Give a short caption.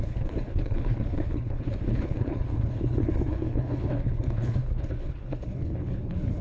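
Mountain bike riding down a dirt trail: a steady low rumble of wind buffeting the camera microphone over the hiss of the tyres on the dirt. Scattered short clicks and knocks come from the bike over bumps.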